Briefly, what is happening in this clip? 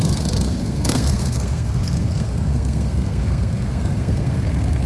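Motorcycle engines running in a deep, steady rumble, with a couple of brief sharp clicks.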